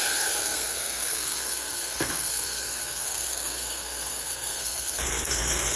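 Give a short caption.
Potato sticks and taro stolons frying in oil in a saucepan with a poured poppy-seed and mustard batter, giving a steady sizzle. A few light knocks against the pot sound along the way.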